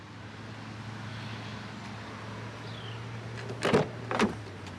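A steady low hum, with two sharp knocks about half a second apart near the end.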